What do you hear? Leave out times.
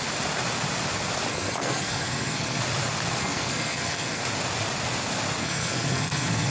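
Bamboo shoots and dry bamboo leaf litter being handled: crackling and rustling.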